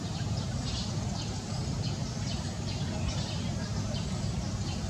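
Outdoor background noise: a steady low rumble with short high chirps repeating about every half second.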